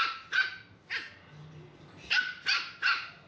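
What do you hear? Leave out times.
Three-month-old male Pomeranian puppy barking: about ten short barks in two quick runs with a brief pause between them. A soft thump comes just before the first bark.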